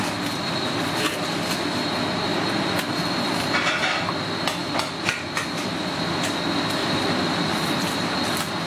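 Commercial kitchen ambience: a steady hum of kitchen equipment with a thin high whine, and scattered irregular knocks and clatter from work at the counter.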